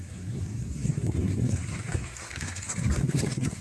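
Wind buffeting a phone microphone outdoors: a low, uneven rumble that swells and fades, with a few faint clicks.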